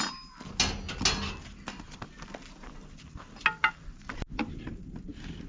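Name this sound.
goat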